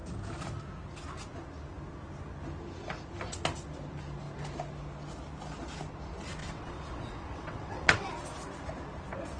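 Round pastry cutter pressed through rolled tart dough onto a plastic-covered worktop: scattered soft knocks and taps, with one sharper knock about eight seconds in, over a low hum.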